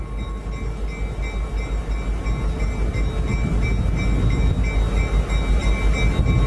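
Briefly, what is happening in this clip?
Cab noise of an EMD GP9R diesel locomotive.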